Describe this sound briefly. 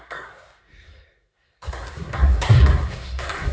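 Table tennis ball clicking off bats and table.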